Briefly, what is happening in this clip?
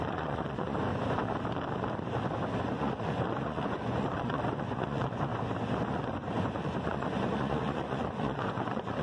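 Loud, steady rush of a moving train: wheels running on the rails and wind blowing past, with wind buffeting the microphone.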